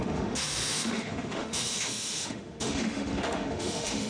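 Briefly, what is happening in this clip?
Mechanical clatter in a moulding press area: irregular clicks and knocks.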